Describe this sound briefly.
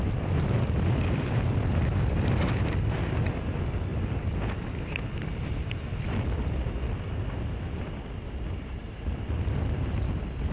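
Motorcycle riding at road speed: wind rushing over a handlebar-mounted action camera's microphone, with the engine and tyre noise under it as a steady low rumble.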